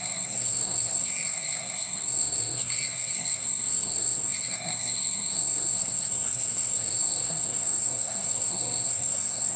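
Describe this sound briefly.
Steady high-pitched insect drone.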